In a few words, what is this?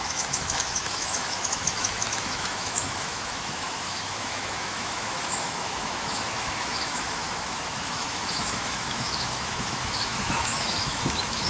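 horse hooves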